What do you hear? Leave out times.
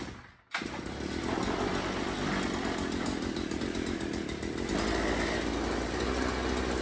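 Two-stroke ice auger engine pull-started on its rebuilt Walbro carburetor.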